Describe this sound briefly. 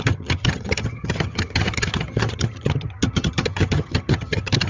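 Fast, continuous typing on a computer keyboard: a dense, irregular run of key clicks with a few short breaks.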